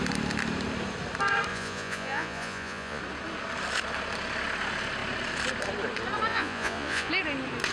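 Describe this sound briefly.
Outdoor street ambience: a steady hum of passing traffic with the occasional toot of a horn, people's voices in the background, and scattered small clicks and knocks.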